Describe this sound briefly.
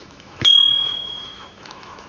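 Close-up eating sounds of two people eating chow mein: noodles slurped and chewed, with the small clicks and scrapes of steel forks on steel plates.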